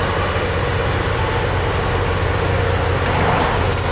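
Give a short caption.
Oncoming train with a low rumble that grows steadily louder.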